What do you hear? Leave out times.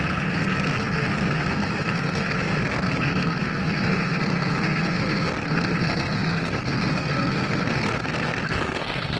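Steady wind rush and road noise on a bicycle-mounted camera while riding at speed, loud and unbroken.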